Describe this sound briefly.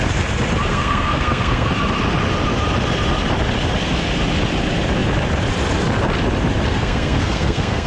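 Sodi kart engine running at racing speed, heard onboard with heavy wind rush over the microphone.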